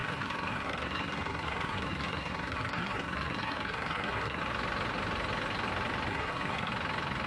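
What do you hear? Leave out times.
Traffic noise.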